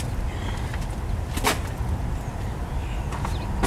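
Objects being handled and shifted in a truck's back-seat area: a single sharp knock about one and a half seconds in and rustling near the end, over a steady low rumble.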